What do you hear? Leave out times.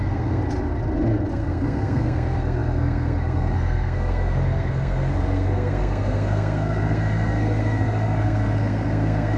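The diesel engine of a Massey Ferguson MF50E backhoe running steadily as the machine works the driveway, with a steady high whine alongside the engine note.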